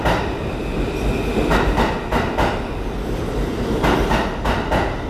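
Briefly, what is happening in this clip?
New York City Subway R160 train pulling into the station and running past close alongside the platform, with a steady rumble.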